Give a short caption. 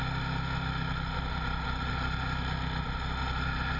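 Buell 1125R's V-twin engine under way at track speed, over a steady rush of wind noise.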